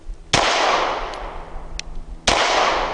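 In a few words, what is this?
pistol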